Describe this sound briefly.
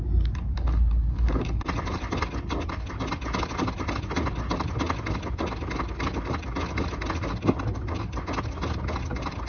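Treadle sewing machine stitching at a fast, even pace, its needle mechanism clattering as the hooped work is guided by hand.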